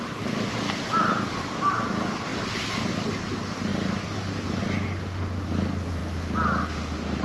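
Ginger tabby cat purring steadily while relaxed on a person's lap, the purr pulsing about one and a half times a second with its breathing.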